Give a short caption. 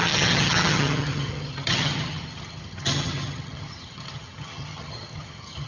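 Basketballs bouncing on a hardwood gym floor: a few separate thuds, each ringing briefly in the large hall.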